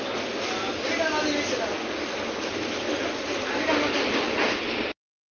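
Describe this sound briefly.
Passenger train running across a steel truss railway bridge, heard from inside the coach: a continuous rumble and rattle with bursts of clacking from the wheels on the track.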